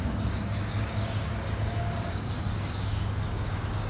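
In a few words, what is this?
ambience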